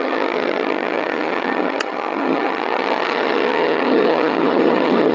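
Pickup truck engine pulling through a mud-filled pond, its steady note growing louder over the second half, over a constant rushing noise. A single sharp click about one and a half seconds in.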